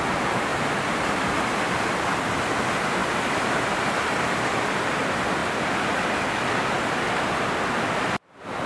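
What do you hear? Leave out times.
Steady rush of falling and churning water from the Düden Waterfall and its river rapids.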